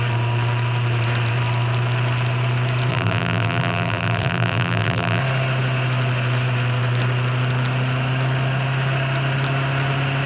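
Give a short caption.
Motorcycle engine running steadily under way, with a strong low note that rises and falls slightly in pitch. Wind rush and road noise come through close to the bike's fairing.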